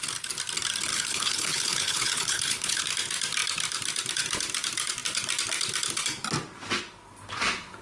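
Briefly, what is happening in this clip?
Wire whisk beating eggs and milk in a clear jug: a fast, steady clatter of the wires against the sides.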